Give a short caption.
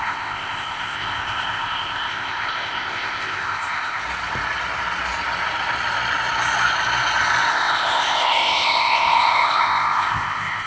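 HO scale model freight train running on the layout track.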